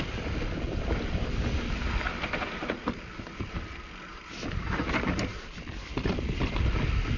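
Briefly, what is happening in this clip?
Mountain bike rolling over a rocky singletrack: tyres crunching on gravel and stone and the bike rattling in short irregular knocks, with wind buffeting the microphone.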